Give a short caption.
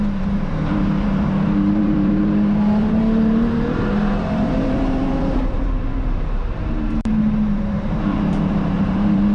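BMW E92 335i race car's N54 twin-turbo straight-six driven hard on track, its revs climbing and dropping back again and again through the laps.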